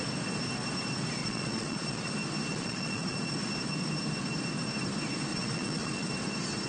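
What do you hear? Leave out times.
Steady forest background: an even hiss with a few thin, high, steady tones over it, unchanging throughout.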